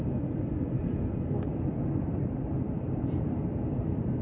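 Steady low rumble of a jet airliner's engines and rushing airflow, heard from inside the passenger cabin.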